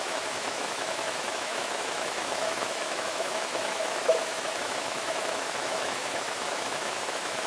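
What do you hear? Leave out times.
Underwater swimming-pool ambience picked up by a submerged camera: a steady, even hiss of water noise.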